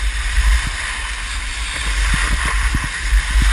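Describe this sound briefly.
Skis sliding and scraping over packed snow on a downhill run, with wind buffeting the microphone as a deep rumble.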